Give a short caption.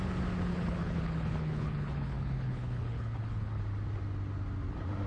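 Motorcycle engine running under way, with heavy wind noise.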